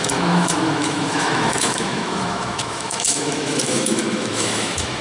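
Light metallic clicks and rattles from a Wera Zyklop ratchet with a quick-release bit holder being handled and turned in the hands, with a few sharper single clicks spaced about a second and a half apart.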